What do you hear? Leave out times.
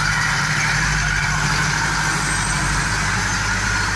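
SAME orchard tractor's diesel engine running steadily as the tractor tills manured soil with a rear-mounted tiller.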